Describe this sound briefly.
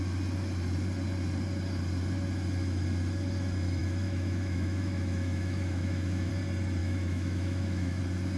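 Komatsu PC210 excavator's diesel engine running steadily as the machine tracks through deep muddy water: a constant low drone.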